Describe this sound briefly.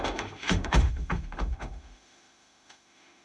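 An old wooden wardrobe door being wrenched open: one heavy wooden thunk.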